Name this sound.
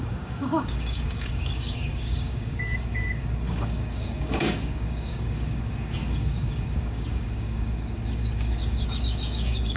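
car liftgate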